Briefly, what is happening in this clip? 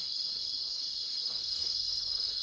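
Insects chirring in a steady, high, unbroken drone, with faint soft clicks of hand-eating now and then.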